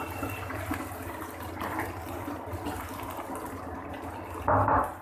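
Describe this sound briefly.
Onions and potatoes frying in oil in a cooking pot.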